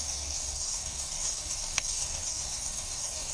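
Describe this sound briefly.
Danni #1 model steam engine running on steam from a small horizontal boiler: a rapid, even mechanical clatter over a steady hiss.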